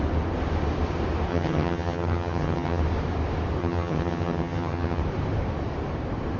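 81-717.5 metro car running through a tunnel, heard from inside the car: a steady loud roar of wheels and running gear over a deep low hum, getting slightly quieter near the end.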